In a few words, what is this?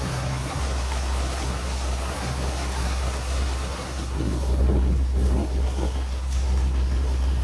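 boat engine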